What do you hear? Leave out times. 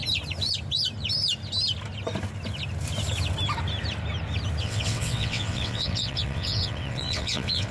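Bantam chicks peeping, a long run of short, high-pitched peeps repeated many times over a steady low hum, with a few scattered knocks.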